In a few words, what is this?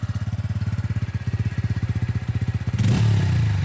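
motorcycle exhaust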